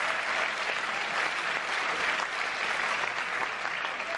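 Audience applauding steadily: many people clapping at once, with no let-up.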